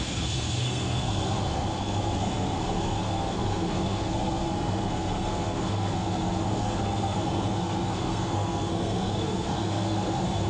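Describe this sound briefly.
Fighter jet's engines running at high power, heard inside the cockpit as a steady rumble with a high whine.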